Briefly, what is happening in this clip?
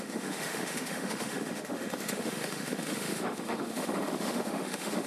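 Steady engine and road noise from motorcycles and vehicles moving along together, mixed with wind rumbling on the microphone.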